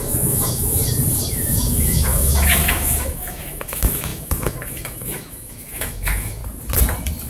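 Insects chirping high-pitched in an even pulse of about three or four beats a second, fading out about three seconds in. Under it is the rumble of the camera being handled, with a few knocks, the loudest a sharp one near the end.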